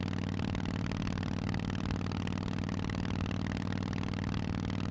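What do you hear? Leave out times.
Harley-Davidson Forty-Eight's air-cooled 1200 cc V-twin running through a Vance & Hines exhaust, holding a steady engine note at a constant speed with no revving.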